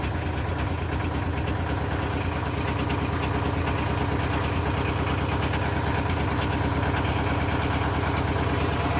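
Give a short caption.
Four-cylinder GT124 diesel engine of a 20 kVA emergency generator running after a cold start, uneven because one cylinder is not yet firing regularly and only catches now and then.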